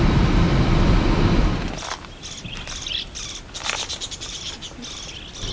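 A vehicle driving, heard as a steady low rumble for about two seconds, which then cuts off. After that, wild budgerigars chirp and chatter in many quick, high calls.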